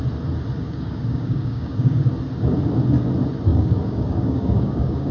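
Thunder rolling: a long, deep rumble that swells in several surges, loudest near the end.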